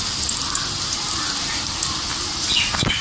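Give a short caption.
Snake gourd bajji deep-frying in hot oil in an aluminium kadai.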